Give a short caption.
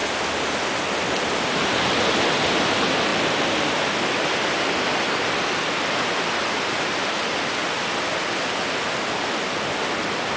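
Small ocean waves breaking and washing up the sand at the water's edge.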